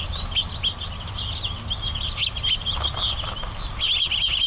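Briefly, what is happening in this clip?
A flock of house finches chirping in a dense, rapid chatter that thins out a few times.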